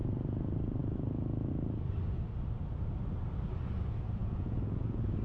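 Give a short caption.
Motorcycle being ridden along a road, its engine running steadily under continuous road noise.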